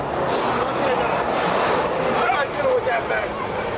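Street traffic noise as a large vehicle passes, with a short hiss about half a second in. Voices are heard under it.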